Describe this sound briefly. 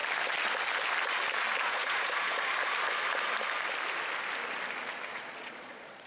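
Large audience applauding, many hands clapping at once.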